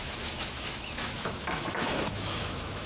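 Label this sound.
door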